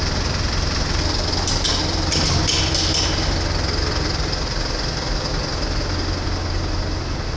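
Mitsubishi Fuso Canter Guts double-cab truck's engine running steadily as the truck pulls slowly away. Several sharp clicks come in quick succession about one and a half to three seconds in.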